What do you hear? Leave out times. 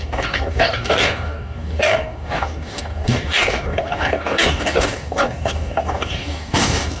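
Irregular metallic clinks and rattles, a dozen or so sharp knocks with a brief ring, as an engine hanging from a hoist chain is worked loose from the car, over a steady low hum.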